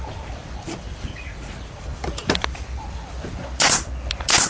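A pneumatic nail gun fires twice near the end, two sharp shots about 0.7 s apart, driving nails to fasten a wooden leg to a bent-wood ring. A few light knocks come just before.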